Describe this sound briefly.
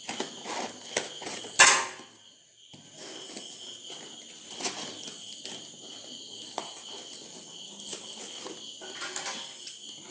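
Hands opening a cardboard shipping box: rustling and crinkling of cardboard and paper.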